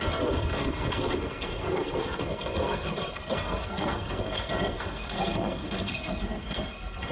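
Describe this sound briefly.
Heavy diesel engines running: an Ashok Leyland tipper lorry and a JCB 3DX backhoe loader working on a muddy dirt site, as a steady low rumble.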